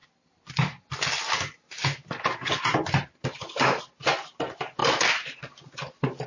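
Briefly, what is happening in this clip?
A cardboard box of hockey trading card packs being handled and opened, and its wrapped packs taken out and set down: irregular scrapes, taps and rustles.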